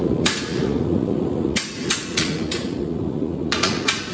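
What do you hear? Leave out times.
Steel-on-steel clanks as a hot flat bar and locking pliers knock against a scrolling jig and a steel welding table while a forged scroll is worked off the jig. The clanks are sharp and ringing, about nine of them in irregular clusters, over a steady low rushing noise.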